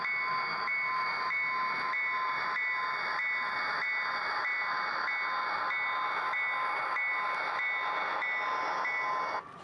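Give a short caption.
Train cars rolling past, wheels clacking over rail joints in a steady rhythm.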